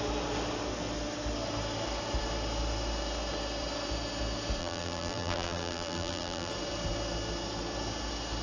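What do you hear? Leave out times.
Multi-spindle drilling machine running: a steady motor hum over a low rumble.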